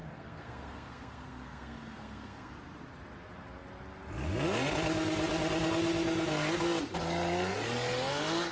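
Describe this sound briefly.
Porsche 911 flat-six engine running at low throttle.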